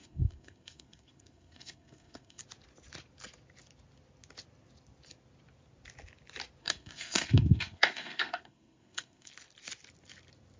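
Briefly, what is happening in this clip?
Hands working soft clay slime: pulling it out of a plastic mould, squeezing it and pulling it apart. Scattered small clicks and crackles, with a few louder squishes.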